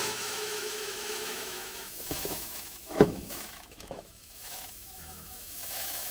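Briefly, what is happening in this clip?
Unhulled rice grains pouring from a metal basin into the sheet-metal hopper of a rice huller, a steady rushing hiss.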